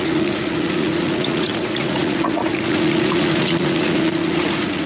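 Water splashing and draining from a long-handled dip net as fish are scooped out of a set net, with a few light knocks. A steady machine hum runs underneath throughout.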